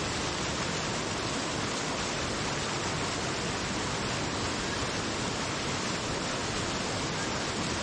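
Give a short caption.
Mountain stream rushing over rocks in small cascades, a loud, steady rush of water.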